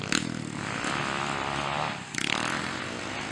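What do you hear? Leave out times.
Four-stroke 230cc motocross bikes racing on a dirt track, their single-cylinder engines revving up and down through throttle changes and shifts.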